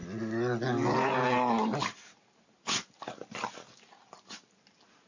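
Dog growling during a play-fight, one low wavering growl lasting about two seconds. About a second after it ends comes a sharp snap, then a few softer snaps and scuffles.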